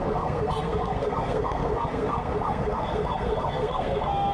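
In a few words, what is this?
ambulance siren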